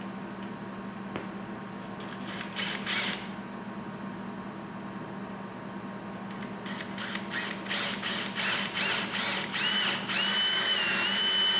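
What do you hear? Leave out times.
Cordless drill boring a hole up into the front end of a UTV. One short burst.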